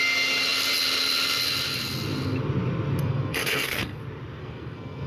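Angle grinder running with a steady whine against a broken aluminium fan hub, cleaning the surface before welding, then winding down about two seconds in. A short harsh scrape follows about a second later.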